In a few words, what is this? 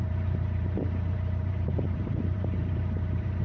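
boat engine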